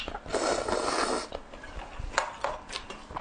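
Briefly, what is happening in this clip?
Mukbang eating sounds: repeated loud, wet slurps of noodles in red sauce from a bowl, with chewing and small clicks in between.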